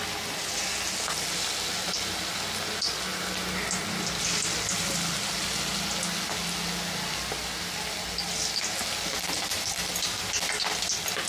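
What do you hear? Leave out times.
Batter-coated ivy gourd (kovakkai) pieces deep-frying in hot oil.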